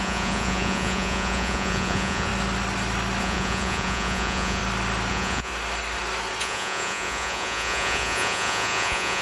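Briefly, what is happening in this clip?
John Deere 450B crawler dozer's freshly overhauled four-cylinder diesel engine running steadily as the machine works dirt.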